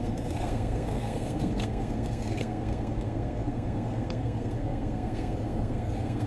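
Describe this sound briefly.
Air conditioner and electric fan running with a steady whoosh of moving air, with a few faint clicks.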